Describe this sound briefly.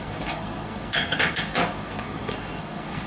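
Screwdriver working on the screws and small parts of an opened Sony CFS-W600 cassette deck mechanism: scattered small clicks and ticks of metal on metal and plastic, coming in short clusters, over a faint steady hum.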